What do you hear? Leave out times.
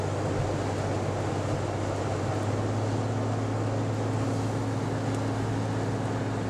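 Inside a Pontiac Grand Prix driving on a rain-soaked highway: a steady rush of tyres and rain spray heard from the cabin, over a constant low engine drone.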